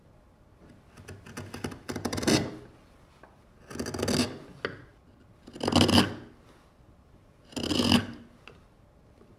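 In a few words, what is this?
wood carving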